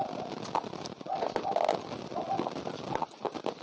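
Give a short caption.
Close-up mouth sounds of dry white clay being bitten and chewed: irregular sharp crunches and crackles.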